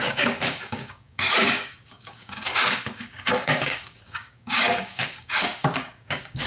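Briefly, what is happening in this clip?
A thin-ground Civivi Dogma folding knife slicing through cardboard and other scrap material.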